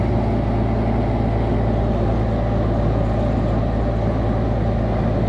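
Crawler crane's diesel engine running steadily while it hoists a heavy wreck section on its chain.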